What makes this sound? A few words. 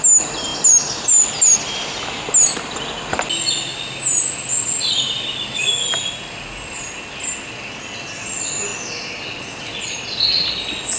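treecreeper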